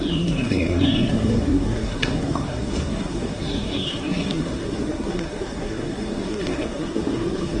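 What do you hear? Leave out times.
A hand mixing and mashing rice with curry in a steel plate: soft squishing with faint clicks.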